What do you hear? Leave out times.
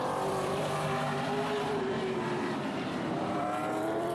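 Vintage modified stock cars racing around an oval track, their engines rising in pitch down the straights and falling off into the turns, in repeated waves lap after lap.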